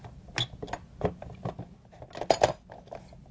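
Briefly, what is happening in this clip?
Hard plastic ice-crusher cover of a refrigerator ice dispenser being slid onto the auger over its metal crusher blades.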